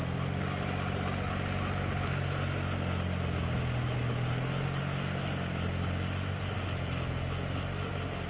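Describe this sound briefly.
Compact tractor's diesel engine running steadily under load as it pulls a rear rotary tiller through a flooded rice paddy.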